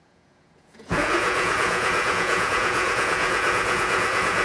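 Classic Mini's turbocharged A-Series engine cranking on the starter motor, beginning suddenly about a second in and running steadily with a fast even rhythm without catching.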